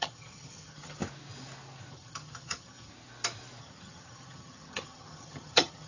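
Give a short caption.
Irregular sharp metallic clicks and taps from the Rock-ola 443 jukebox's selector mechanism as its gear wheel and parts are handled and turned by hand, over a low steady hum.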